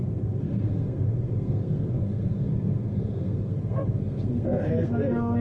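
Steady low rumble of open-air noise, then near the end a brief, drawn-out voiced call with one held note.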